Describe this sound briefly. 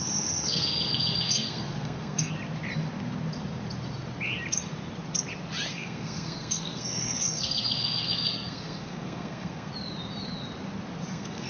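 Birdsong.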